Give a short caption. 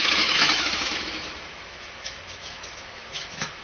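MIG welder arc crackling in short bursts on 1 mm steel plate.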